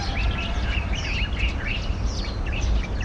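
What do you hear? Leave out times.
Many small birds chirping in quick, overlapping calls, some of them short falling whistles, over a steady low background rumble.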